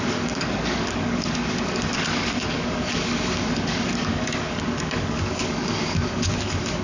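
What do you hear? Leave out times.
Small plastic and metal phone parts being handled: a few faint, scattered clicks and scrapes as a plastic cover is fitted into a smartphone's metal frame.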